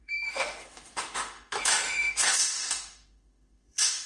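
A shot timer gives its start beep, then a second par-time beep about 1.5 seconds later, over the clatter of an AR-style rifle being handled: a magazine seated and the charging handle racked. A single sharp click about four seconds in as the rifle is dry-fired on target.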